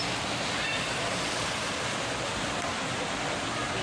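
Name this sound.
whistle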